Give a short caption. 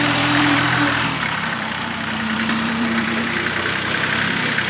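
Engine of a compact tractor with an upright exhaust, running steadily as the tractor drives along towing a topper.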